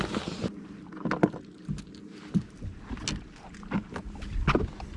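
Rustling and rattling of a soft tackle backpack and a clear plastic lure box being handled, then scattered clicks and knocks of gear on a boat deck.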